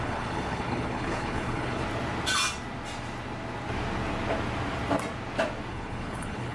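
Steady low background hum. About two seconds in, a single sharp metallic clink with a brief ring as a kitchen knife is set down, then two light knocks near the end as hands work fish on a plastic cutting board.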